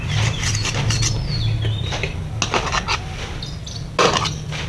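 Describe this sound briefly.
Kitchen knife clicking and scraping against a steel plate while slicing a soft semolina cake.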